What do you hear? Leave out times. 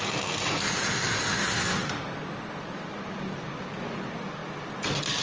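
Stick (arc) welding: the welding arc crackling steadily.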